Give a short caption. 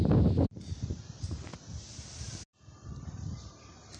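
Strong gusty wind rumbling on the microphone and rustling through a tree's leaves.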